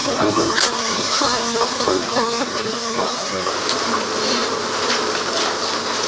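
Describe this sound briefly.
Classroom room tone: a steady hum and hiss, with occasional faint clicks and paper rustles as students handle their textbooks and write.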